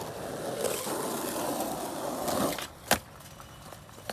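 Skateboard wheels rolling on rough asphalt, growing louder as the board approaches, then a sharp clack about three seconds in as the board hits the wooden ramp. A lighter click follows about a second later.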